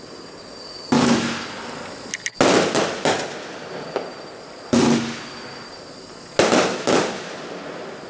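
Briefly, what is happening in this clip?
Standard Fireworks Euphoria firework cake firing shot after shot.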